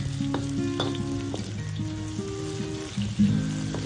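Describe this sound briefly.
Minced garlic and shallots sizzling in hot oil in a wok, with a metal spatula scraping and tapping the pan as they are stirred.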